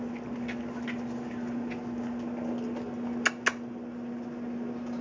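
A steady low hum with scattered faint ticks, and two sharp clicks close together a little past halfway, as a young puppy's paw strikes the wire bars of its pen.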